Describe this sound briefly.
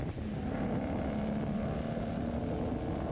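Car exhaust fitted with Mishimoto muffler deletes and a Magnaflow Tru X X-pipe, heard from outside the car while accelerating.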